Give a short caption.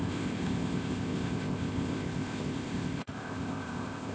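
Six Yamaha 250 hp outboard motors running together at high speed: a steady engine drone over the rush of the boat's wake, with a few brief dropouts.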